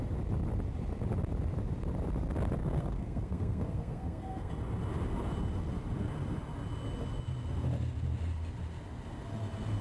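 Siemens Combino Supra tram running along the track, heard from aboard: a steady low rumble of wheels on rails. A faint high steady tone joins about four and a half seconds in.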